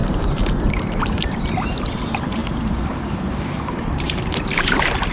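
Wind rumbling on the microphone over small clicks and lapping of water around a paddle board, with a short cluster of splashes and knocks about five seconds in.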